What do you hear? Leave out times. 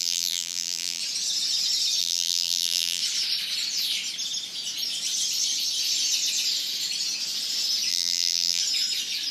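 Dense chorus of many caged finches, European goldfinches among them, singing and twittering at once: an unbroken jumble of high chirps and trills.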